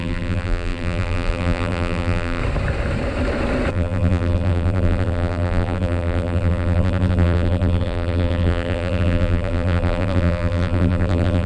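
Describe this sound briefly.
Wind buffeting the microphone while riding a mountain bike on a dirt road, with a steady hum underneath.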